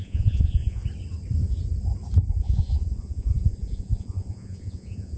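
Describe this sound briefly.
Fingers handling the twigs and nest material close to the microphone.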